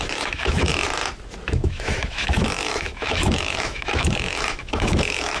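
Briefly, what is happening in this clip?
Dnepr K-650 flat-twin motorcycle engine being cranked over by hand during a compression test.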